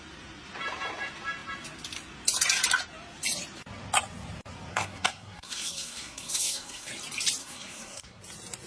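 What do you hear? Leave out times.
Water running and splashing at a bathroom sink in irregular bursts.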